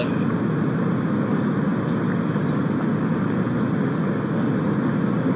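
Steady rushing water noise from the soundtrack of a video of an amphibious quadruped robot paddling through a pool, heard through a screen share.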